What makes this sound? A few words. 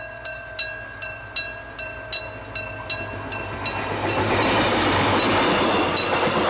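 level crossing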